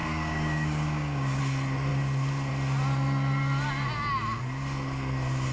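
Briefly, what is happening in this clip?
Jet ski engine running steadily at speed over the hiss of wind and spray.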